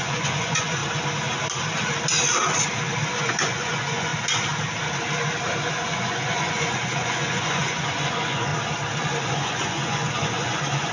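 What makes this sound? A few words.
spatula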